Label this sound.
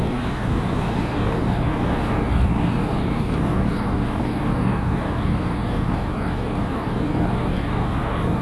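engine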